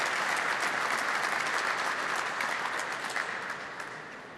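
Audience applauding, a steady patter of many hands clapping that dies away over the last second or two.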